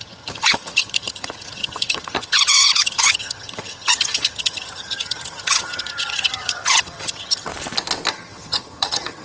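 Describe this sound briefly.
Hand tools and metal parts being handled while a battery and its clamp are fitted into a ride-on mower.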